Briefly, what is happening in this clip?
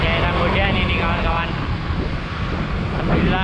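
Motor-scooter engines running close by in slow town traffic, over a constant low rumble of wind on a moving bicycle-mounted microphone.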